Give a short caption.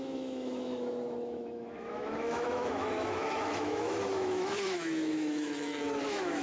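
Racing motorcycles at full throttle on a street circuit, several bikes in succession, their engines rising in pitch and falling off again over and over as they run through the gears and pass.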